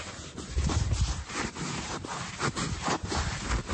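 Boots crunching and sinking into deep snow in a run of irregular, heavy steps, with low thuds among them about a second in.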